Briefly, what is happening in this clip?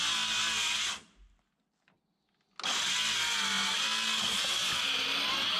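Circular saw cutting along the edge of wooden siding boards in two passes.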